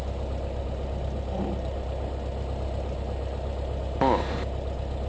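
Cessna 172's piston engine and propeller running steadily at low power on the ground, a constant low drone heard from inside the cabin.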